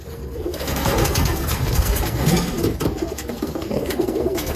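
Many homing pigeons cooing together in their loft: an overlapping chorus of low, warbling coos that swells about a second in.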